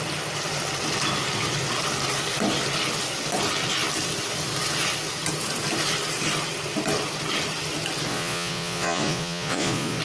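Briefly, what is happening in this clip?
Diced cucumber sizzling in a stainless steel kadai while a metal spoon stirs in the chilli powder and turmeric just added.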